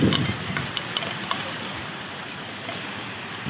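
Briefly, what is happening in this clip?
Rain falling steadily.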